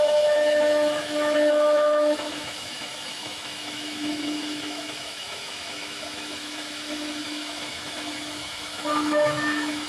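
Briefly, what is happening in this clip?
CNC router spindle running with a large profile bit cutting moulding grooves into a wooden panel: a steady high whine over the hiss of the cut.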